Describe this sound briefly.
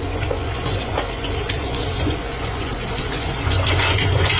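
Kitchen tap running into a sink while dishes are rinsed under it, with small clinks.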